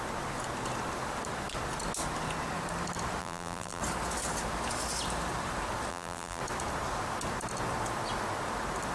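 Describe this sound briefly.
Steady outdoor background hiss with a few short, sharp clicks and ticks.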